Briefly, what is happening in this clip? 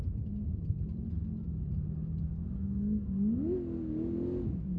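Off-road race vehicles driving along a dirt course, their engine notes repeatedly climbing and dropping as the throttle is worked.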